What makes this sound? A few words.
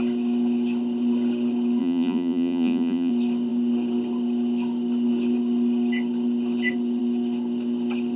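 treadmill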